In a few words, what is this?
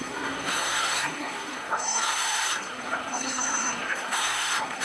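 sewing machine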